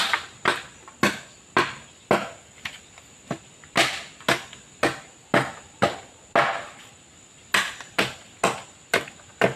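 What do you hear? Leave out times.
A blade chopping along a bamboo pole to knock off its nodes.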